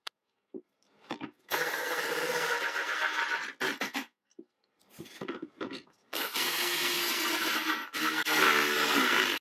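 Milwaukee cordless right-angle driver with a socket running in bursts, driving screws: a few short trigger blips, then three longer runs of about one and a half to two seconds each.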